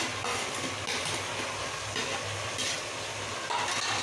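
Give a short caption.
Chicken, onion and tomato masala sizzling in oil in a pressure cooker as it is sautéed (bhuna). A spatula stirs it, scraping and knocking against the pot in irregular strokes over a steady sizzle.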